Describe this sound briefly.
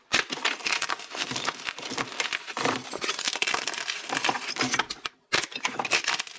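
Hands crushing blocks of pink-dyed reformed gym chalk, a dense, continuous crunching and crackling as the hard chalk cracks and crumbles between the fingers.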